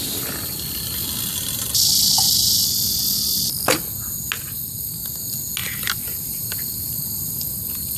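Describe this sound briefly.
Camp-cooking handling sounds: sharp clicks and clacks from a stainless steel kettle and a gas canister stove.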